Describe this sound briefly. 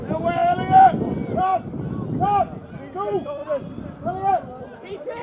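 Voices shouting short calls one after another during open play in a football match, over the open-air noise of the ground.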